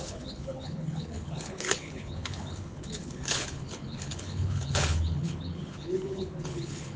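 Plastic courier mailer bag rustling and crinkling as it is pulled and torn open by hand, with three louder crackles about one and a half, three and a half and four and a half seconds in.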